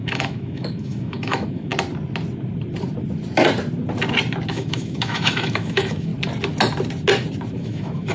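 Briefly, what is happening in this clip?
Irregular light clicks and taps of a screwdriver and engine parts being handled while refitting the air intake in a car's engine bay.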